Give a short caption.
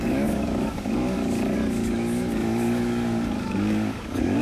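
Two-stroke Husqvarna TE150 dirt bike engine revving in repeated blips of throttle, the pitch rising and falling again and again.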